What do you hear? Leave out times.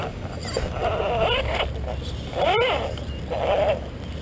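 Axial Wraith radio-controlled rock crawler's electric motor and drivetrain whining in several short bursts that rise and fall in pitch as the throttle is worked while it climbs the rock.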